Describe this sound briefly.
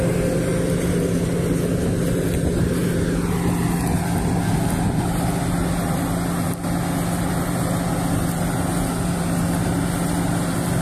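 Fendt 5255L combine harvester running steadily while threshing alfalfa, a continuous machine drone with a steady whine.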